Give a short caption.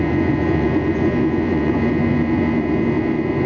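Steady cabin drone of a Boeing 737-800 in flight, heard from a window seat over the wing: the CFM56-7B turbofans' hum with a few steady tones over the rush of airflow, unchanging throughout.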